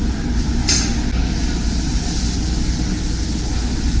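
Steady low drone of a ship's galley: ventilation hoods and kitchen machinery running, with a brief high-pitched hiss about a second in.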